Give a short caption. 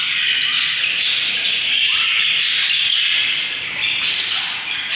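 A brood of budgerigar chicks making a continuous, raspy begging chatter: many short, overlapping calls with no pause.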